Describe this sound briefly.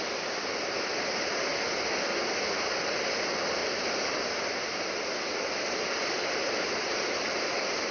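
Steady rushing water from a stream or waterfall.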